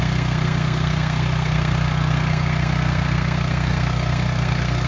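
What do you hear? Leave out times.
Small petrol engine of a boat-electrofishing raft running steadily at one speed, with a faint high whine above it.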